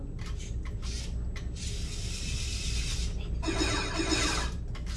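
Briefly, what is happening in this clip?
A small plastic VEX IQ competition robot being driven across its field, its parts knocking, clicking and scraping against the plastic risers in short irregular bursts.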